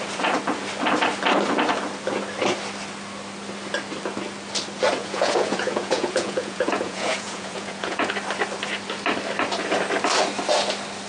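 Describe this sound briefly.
Palette knife scraping and tapping oil paint in short, irregular strokes, over a steady low hum.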